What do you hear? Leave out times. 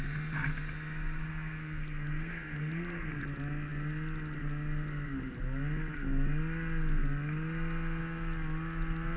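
Ski-Doo 850 turbo snowmobile's two-stroke engine revving up and down again and again as the throttle is worked. It works hard pushing through deep, heavy snow.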